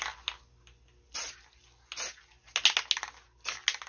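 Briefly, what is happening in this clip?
Aerosol spray paint can hissing in many short spurts.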